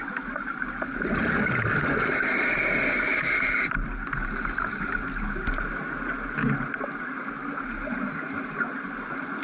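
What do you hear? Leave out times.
Scuba diver breathing through a regulator underwater.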